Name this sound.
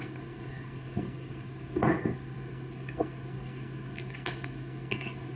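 pepper mill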